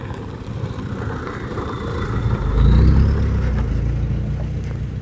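A truck driving past close by: its engine rumble swells to a peak about three seconds in, then slowly fades.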